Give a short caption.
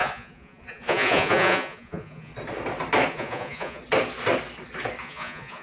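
Dishes being washed by hand at a kitchen sink: water runs from the tap in short spurts, and dishes and utensils knock and clatter.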